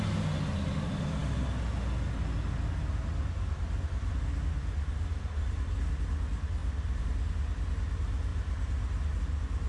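Ford SVT Lightning's supercharged 5.4-litre V8 idling steadily, with a loud, low exhaust note through long-tube headers.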